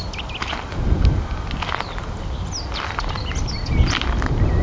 Bradford Peverell, Dorset, UK - Walking Meditation
A short walking meditation ending at 'Being Peace' cottage, New Barn Field Centre, near Dorchester whilst on a weekend retreat. Wind noise intentionally recorded to add to the sense of place. Binaural recording using a matched pair of Naiant X-X microphones attached to headphones.